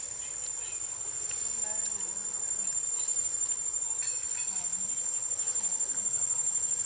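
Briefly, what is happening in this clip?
Insects droning steadily on one high pitch.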